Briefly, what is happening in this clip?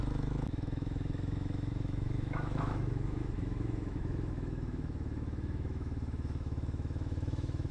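2023 RPS Hawk-X 250 dual-sport motorcycle's single-cylinder engine running under way, heard from the rider's seat.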